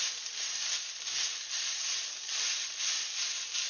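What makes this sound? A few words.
frying meat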